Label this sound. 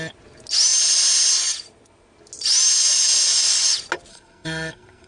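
heat gun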